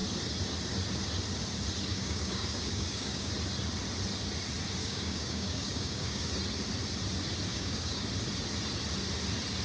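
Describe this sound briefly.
Coal train's freight cars rolling past on the track: a steady rumble of steel wheels on rail.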